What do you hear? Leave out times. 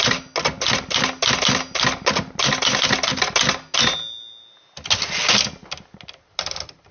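Manual typewriter typing in quick runs of keystrokes.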